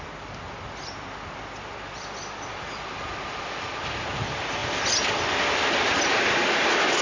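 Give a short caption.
Australian National diesel locomotives running past on the track.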